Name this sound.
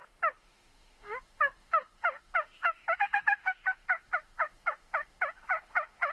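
turkey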